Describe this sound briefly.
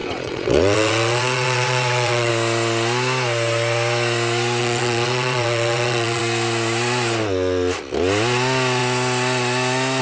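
Chainsaw with a freshly sharpened Power Sharp self-sharpening chain, revving up and cutting through a log at full throttle. The engine pitch sags briefly a few times as the chain bites.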